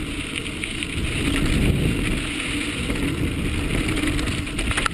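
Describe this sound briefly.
Mountain bike riding sandy dirt singletrack: a steady rumble of tyres on the trail and wind on the handlebar-mounted camera's microphone, with a few sharp clicks and rattles from the bike.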